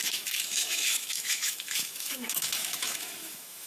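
A kitten scrabbling in a plastic box: scratchy rustling and quick clicks of claws, dying away near the end.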